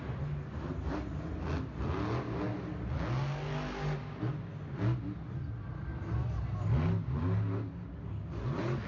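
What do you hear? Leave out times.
Monster truck's supercharged V8 revving hard in repeated rising and falling bursts as it drives and jumps over dirt ramps, echoing across a stadium.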